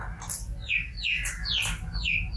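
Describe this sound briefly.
A bird chirping over and over.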